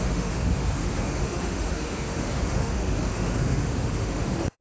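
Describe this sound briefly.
Car tyre ploughing through floodwater on a road: a loud, steady rush of spray thrown up against the wheel and body.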